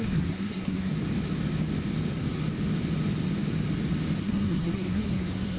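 Extra 300L's six-cylinder Lycoming engine and propeller droning steadily at reduced power on final approach, heard inside the cockpit with airflow noise.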